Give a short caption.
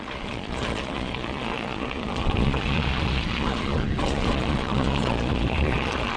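Mountain bike rolling fast down a dirt singletrack: knobby tyres on dirt and loose stones and the bike rattling over bumps, with wind buffeting the action camera's microphone as low, uneven rumbles.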